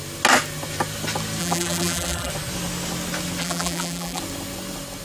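Plastic casing of an incubator thermostat being handled and opened: one sharp click a little under half a second in, then scattered small clicks, over a low hum.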